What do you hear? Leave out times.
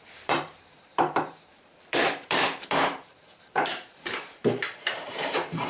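Metal hand plane worked over a wooden board.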